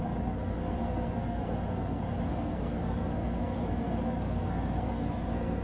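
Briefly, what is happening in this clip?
Steady machine hum made of several constant tones over a low rumble, unchanging throughout.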